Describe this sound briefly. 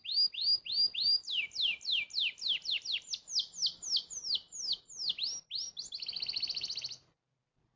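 Domestic canary singing: long runs of very fast trills and rapidly repeated falling notes, broken by a few short pauses.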